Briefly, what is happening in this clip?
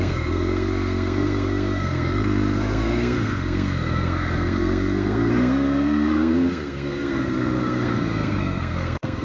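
KTM 250 XC-F dirt bike's single-cylinder four-stroke engine under race load, revving hard, its pitch climbing and dropping again and again as the throttle is opened and closed.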